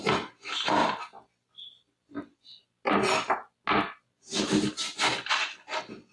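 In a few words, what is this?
knife cutting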